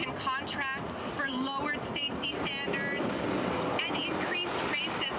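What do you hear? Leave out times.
A woman speaking at a microphone in an even, declaiming voice, with a steady hum of city traffic behind her.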